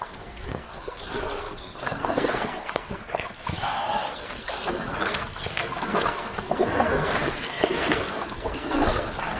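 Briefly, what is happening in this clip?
Fast stream water gurgling and splashing around a packraft riding the current, in irregular swells.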